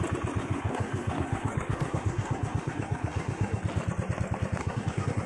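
Motorcycle engine running at low speed as the bike crawls over a loose gravel road, with a steady, even exhaust beat of about ten pulses a second that grows slightly quieter as the bike pulls ahead.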